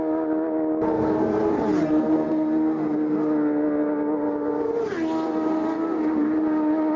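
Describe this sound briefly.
Racing motorcycles passing flat out at about 150 mph, one after another.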